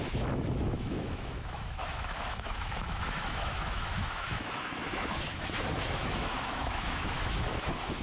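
Wind buffeting the microphone of a fast-moving follow camera, mixed with a snowboard scraping and hissing over the snow.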